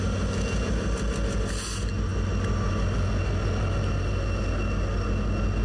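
Diesel-electric freight locomotives passing close by, led by an EMD SD70ACe. Their engines run loud and steady with a deep low drone.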